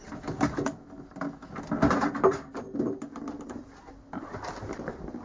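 Clatter of objects being handled: a string of sharp clicks and knocks, with a short rattling scrape in the middle.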